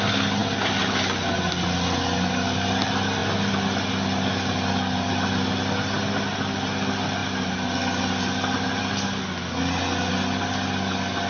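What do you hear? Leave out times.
Caterpillar D6R XL bulldozer's diesel engine running steadily under power as the dozer crawls away.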